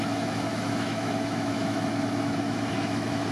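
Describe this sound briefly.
Jeep Cherokee XJ engine held at steady high revs while the Jeep sits stuck nose-down in a mud hole, its wheels spinning and digging into the mud.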